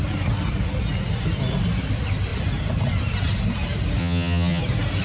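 Macaques giving a few brief, faint high squeaks over a steady low rumble.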